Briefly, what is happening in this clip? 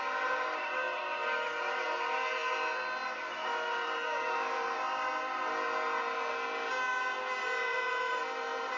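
Many plastic horns (vuvuzelas) blown together by a rally crowd: a dense, steady blare of overlapping held notes that shift slowly.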